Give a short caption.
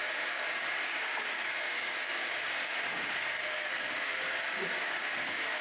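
Multi-blade rip saw running, a steady loud whine of the spinning blades and feed belt.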